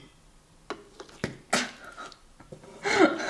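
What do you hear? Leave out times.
A few light clicks and knocks from handling a Pie Face game and its plastic parts on a table.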